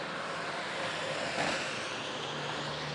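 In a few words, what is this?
tram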